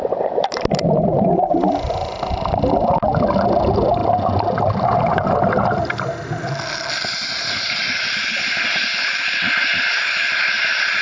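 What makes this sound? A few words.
water flow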